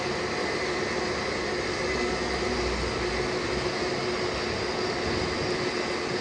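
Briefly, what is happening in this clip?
Metal lathe running steadily while chambering a rifle barrel with a chamber reamer, its motor and gearbox giving an even hum with several constant whining tones.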